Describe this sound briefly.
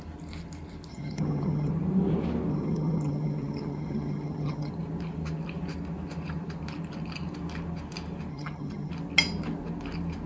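Eating sounds: a metal knife and fork clicking and scraping on a ceramic bowl while cutting soft stewed cabbage rolls, with soft chewing.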